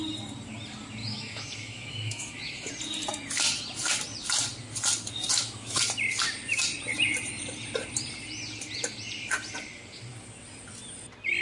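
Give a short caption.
Birds chirping.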